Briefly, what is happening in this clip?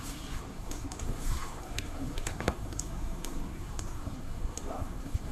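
Irregular clicks of a computer keyboard and mouse, over a steady low hum.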